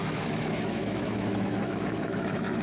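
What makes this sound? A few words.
truck engine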